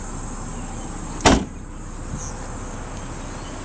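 Trunk lid of a 2006 Volvo S60 shut once with a single loud thump about one and a half seconds in.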